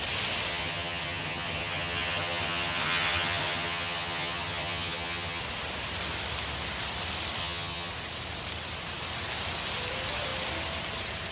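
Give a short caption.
Crackling hiss of a large forest fire burning, steady and dense, swelling louder a few times. A few faint held notes sit underneath.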